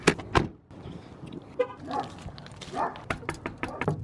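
A quick run of sharp knocks and clicks, loudest in the first second, with a few short pitched calls about two and three seconds in.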